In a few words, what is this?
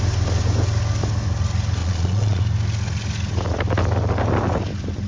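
freight train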